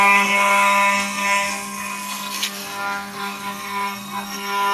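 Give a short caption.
1325 wood CNC router spindle running with a steady whine while its bit carves a relief into a wood board, the cutting noise swelling and fading as it works.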